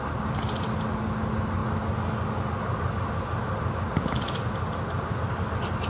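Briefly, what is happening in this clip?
Diesel shunting locomotive's engine running steadily as it rolls slowly through a rail yard.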